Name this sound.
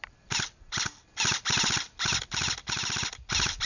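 airsoft gun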